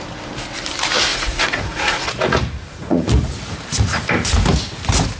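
Irregular soft knocks and clicks, a few with a dull thump, as a wooden room door is handled and opened.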